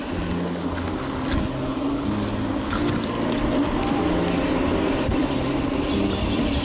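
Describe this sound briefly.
Wind and road noise from a bicycle coasting fast downhill.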